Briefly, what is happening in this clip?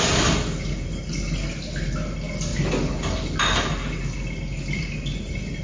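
Tap water running and splashing into a stainless steel kitchen sink as dishes are washed, with sharp clinks of ceramic bowls and plates being handled and set on a rack.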